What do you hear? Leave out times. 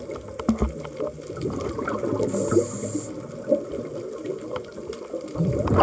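A scuba diver's regulator heard underwater: exhaled air bubbling out in repeated bursts over a steady murky underwater noise.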